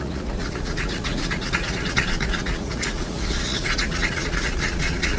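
Wooden stir stick scraping around the inside of a small cup of epoxy resin in quick, repeated strokes, stirring in drops of brown alcohol ink to tint it. The scraping stops just before the end.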